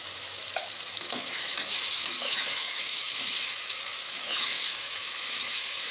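Mutton masala of onion, tomato and chilli sizzling in oil and ghee in a pressure cooker pot while it is stirred with a steel spoon, with a steady frying hiss and a few clicks and scrapes of the spoon against the pot.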